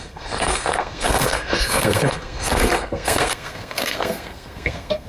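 Irregular clicks, knocks and rustling from a phone being handled and set down, with bags or clothing brushing against it.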